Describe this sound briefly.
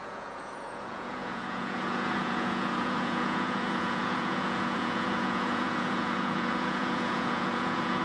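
Large farm machinery running steadily.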